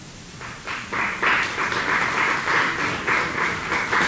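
Audience applauding, starting about a second in: a dense, irregular patter of many hand claps.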